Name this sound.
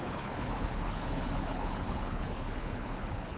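traffic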